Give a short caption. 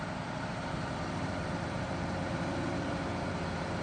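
Caterpillar 336E hydraulic excavator's diesel engine running steadily under load while it lifts and swings a precast concrete pavement panel.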